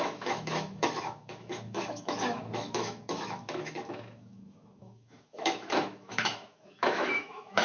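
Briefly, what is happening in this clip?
Metal spatula scraping and knocking against an aluminium kadhai while stirring and mashing a thick green-pea filling.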